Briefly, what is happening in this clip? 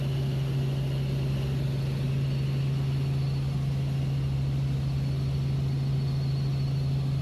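Helicopter in flight heard from inside the cabin: a loud, steady drone with a strong low hum and a faint high whine above it.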